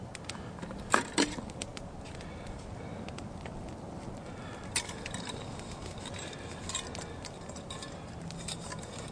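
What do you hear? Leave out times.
Water poured from a plastic bottle into a steel camp mug.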